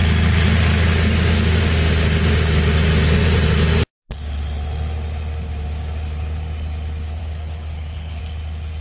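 Fendt 930 Vario tractor's six-cylinder diesel engine running steadily under heavy load while pulling an eight-furrow plough through wet soil. The sound cuts out for a moment about four seconds in, then carries on a little quieter.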